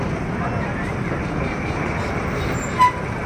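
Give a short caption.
Busy street crowd: many voices talking at once over vehicle engines and traffic noise, with short horn toots now and then.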